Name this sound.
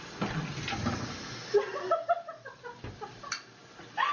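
silly string can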